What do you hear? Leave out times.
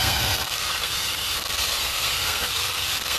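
DeWalt cordless drill with a half-inch bit drilling out a broken bolt in a cast-iron engine block's mounting ear.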